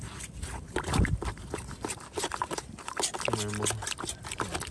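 Water and wet mud in a mangrove mud crab burrow giving irregular clicks and small splashes as a crab stirs in the hole. There is a dull thump about a second in, and a short low hum from a person a little past halfway.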